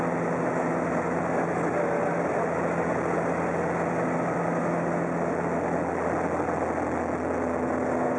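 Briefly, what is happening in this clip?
Bellanca Super Decathlon's four-cylinder Lycoming engine and propeller running under power, heard from inside the cockpit during aerobatic flight. A steady drone whose pitch shifts a little a few times as the plane manoeuvres.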